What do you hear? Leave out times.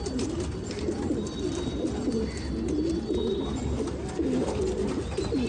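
Several domestic pigeons cooing, their low coos overlapping one after another.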